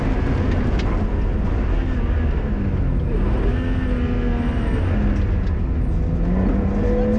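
BMW 325i E30's 2.5-litre straight-six running hard at rally pace. Its note falls and climbs back twice as the revs drop and build again, over a heavy low rumble.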